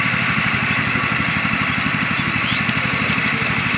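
An engine running steadily, with a fast, even low pulsing and a steady hiss above it.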